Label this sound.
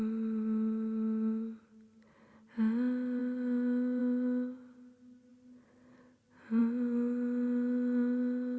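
humming voice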